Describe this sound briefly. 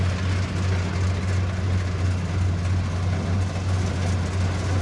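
Rice combine harvester at work.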